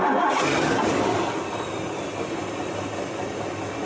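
A 1963 Ford Thunderbird's 390 V8 starting: it fires abruptly and runs loudly for about a second, then settles into a steady idle.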